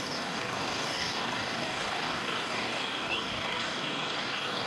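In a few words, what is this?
engine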